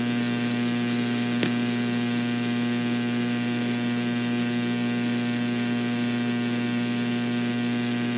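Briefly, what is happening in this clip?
Steady electrical mains hum with a buzzing series of overtones. A few faint short high squeaks and light clicks come through now and then.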